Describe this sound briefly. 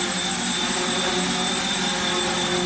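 Small radio-controlled model helicopter, a 1/35 plastic Black Hawk kit built on XK K110 flight parts, hovering: a steady high whine of its small electric motors with the whir of its rotor blades.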